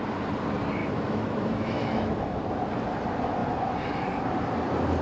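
Steady rumble of passing vehicles on a bridge, with a deeper hum coming in near the end.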